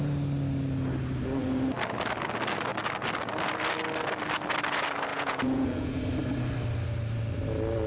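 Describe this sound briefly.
Kawasaki Z900's inline-four engine through an aftermarket Racefit exhaust, riding along with its pitch slowly falling as the throttle eases.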